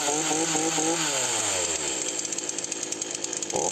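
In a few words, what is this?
chainsaw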